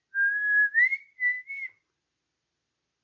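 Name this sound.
whistling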